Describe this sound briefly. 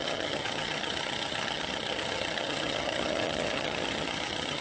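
Vehicle engine idling steadily.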